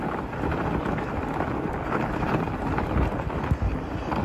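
Steady low noise of a fat bike being ridden over a snowy trail: wind buffeting the microphone over the rolling of the wide tyres on snow, with a few faint knocks.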